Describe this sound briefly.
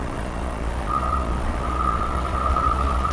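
Insects chirping in fast, evenly pulsed high trills with short pauses, over a low rumble.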